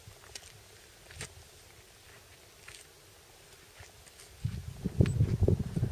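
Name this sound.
microphone buffeting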